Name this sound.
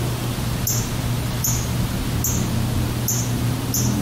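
bird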